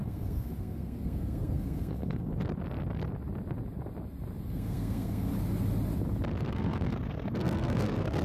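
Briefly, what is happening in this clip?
Heavy wind buffeting the microphone over the running engine of a pilot boat and water rushing along its hull.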